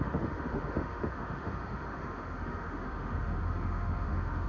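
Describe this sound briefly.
Outdoor unit of a mini-split system running with its condenser fan turning, a steady hum.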